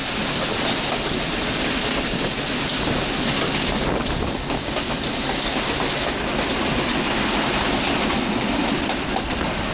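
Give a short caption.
Steam-hauled train running along the line with steady rumble and wheel clatter.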